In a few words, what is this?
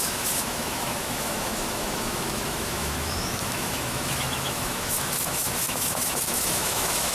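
insect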